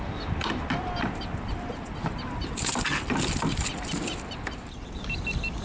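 Sharp clicks and knocks of fishing gear being handled on a kayak, a few early and a louder cluster about three seconds in, over a steady low rumble of wind and water.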